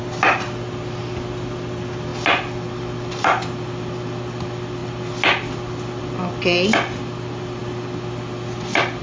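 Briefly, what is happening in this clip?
Kitchen knife slicing a cucumber into rounds on a wooden cutting board.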